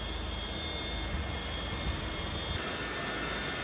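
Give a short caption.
Steady running noise of fire engines and their pumps, shifting abruptly several times.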